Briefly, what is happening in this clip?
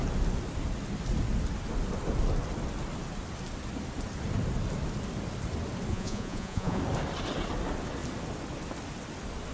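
Heavy rain falling steadily.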